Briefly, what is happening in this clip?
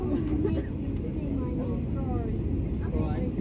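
Indistinct chatter of passengers inside an airliner cabin over a steady low cabin rumble.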